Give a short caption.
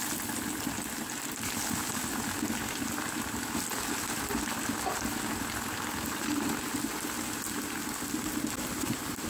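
Hot oil sizzling and crackling steadily as breadcrumb-coated snack balls deep-fry in an iron kadai.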